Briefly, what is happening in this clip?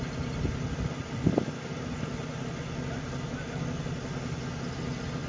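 An engine idling steadily throughout.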